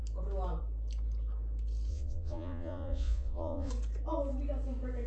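Someone chewing a bite of chocolate-covered strawberry, with small mouth clicks, and a few quiet stretches of her voice from about halfway through.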